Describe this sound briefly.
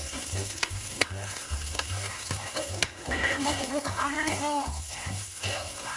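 Fried rice with egg and sausage sizzling in a large wok while it is stirred and turned over with wooden and metal spatulas, the spatulas scraping against the pan.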